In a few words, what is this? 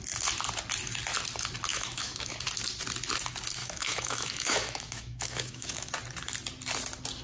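foil wrapper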